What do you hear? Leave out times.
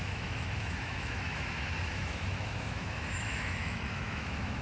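Steady low rumble of road traffic outdoors, with no single event standing out.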